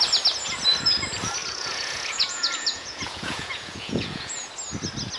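Several small birds singing: quick repeated high chirps, with a fast falling trill right at the start. Soft low rustles and knocks sound close by underneath.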